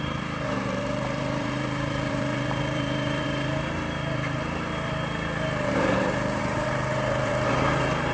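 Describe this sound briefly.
Engine of a self-propelled Aust-Mech ADOG drive-over grain hopper running steadily as the machine drives and turns, its pitch shifting slightly.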